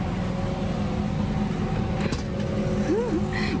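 Steady rumble of road and engine noise inside a moving car, with a low steady hum. A woman's voice and a laugh come in near the end.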